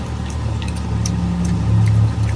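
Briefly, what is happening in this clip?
People chewing at the table.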